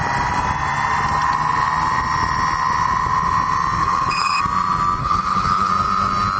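A tricopter's electric motors and propellers whine, heard from its onboard camera, the pitch climbing slowly and steadily as the throttle comes up for a lift-off.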